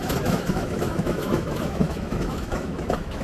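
Busy city ambience: a steady low rumble with indistinct chatter of people close by and scattered small clicks and knocks.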